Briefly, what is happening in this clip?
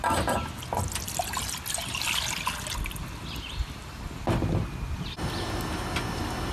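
Wood fire burning in a homemade tin-can hobo stove, with scattered sharp crackles and clicks as sticks are fed in, over a steady hiss.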